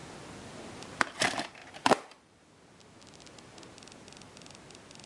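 Plastic clicks and a scrape from a VHS cassette being handled in its hard plastic case: a sharp click about a second in, a short rustling scrape, then a louder click about two seconds in.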